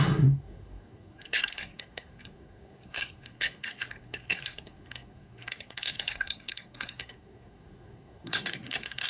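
Irregular clusters of small, light clicks and taps from plastic toy packaging being handled, following a louder noisy sound that ends a little under half a second in.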